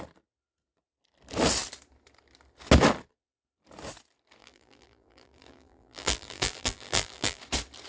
Sound effects > Objects / House appliances
FOLYProp Money Bag, Drop, Pick Up, Shaking Nicholas Judy TDC
A money bag dropping, picking up and shaking.